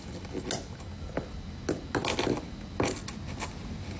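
A few faint, scattered clicks and light rustles, about one every half second to a second, over quiet room tone.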